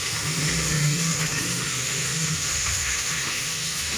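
Whole fennel seeds and green cardamom pods sizzling steadily in hot ghee: a soft, even frying hiss.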